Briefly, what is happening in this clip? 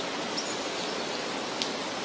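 Woodland ambience: a steady rushing hiss, like wind through leafy trees, with scattered short, high bird chirps.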